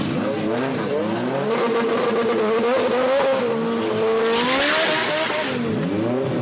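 Engines of a Honda Civic and an Acura Integra revving up and down at a drag-race start line. About four and a half seconds in, the Civic launches with a short burst of tire squeal, and its engine pitch drops and climbs again as it pulls away.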